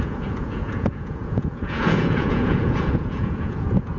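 Train rolling past: a steady low rumble with irregular clicks and knocks from the wheels. A louder hissing swell comes about two seconds in and lasts about a second.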